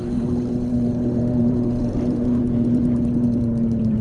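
Boat motor running steadily, a low hum with a rumble of water and wind underneath.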